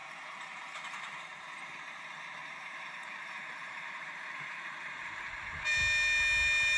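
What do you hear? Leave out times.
Sound decoder of an N-scale V162 (class 217) model diesel locomotive playing a steady diesel engine sound through its small speaker, growing slowly louder as the train comes closer.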